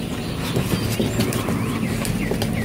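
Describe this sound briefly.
Puppy's claws tapping and pattering faintly on wooden deck boards as it walks about.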